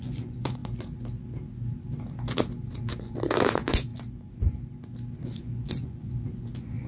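Fingers handling and picking at a hard plastic surprise-ball capsule while trying to pry it open: scattered light clicks and taps, with a short burst of crackling plastic about three and a half seconds in that ends in a sharp click.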